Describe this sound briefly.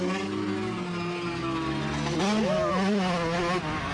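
Motocross dirt bike engine revving up and down on the throttle, its pitch rising and falling several times.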